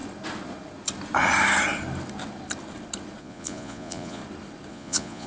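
A person chewing a mouthful of pounded papaya-style salad with rice noodles, with irregular small wet mouth clicks and lip smacks, and one louder breathy noise lasting about half a second, about one and a half seconds in.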